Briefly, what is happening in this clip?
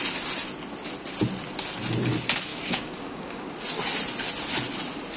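Thin plastic sleeve rustling and crinkling as a plastic-wrapped ceiling fan blade is handled and lifted out of a cardboard box, with a few light knocks of cardboard and blade.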